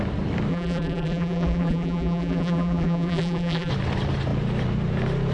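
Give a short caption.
Polaris RZR side-by-side engine running steadily under way, its pitch drifting slightly with speed, with wind noise on the microphone and small knocks from the trail.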